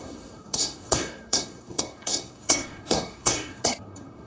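Slotted steel ladle scraping and clinking against a stainless steel kadhai, about two or three strokes a second, as chopped makhana are stirred while roasting in ghee. The strokes stop about three and a half seconds in.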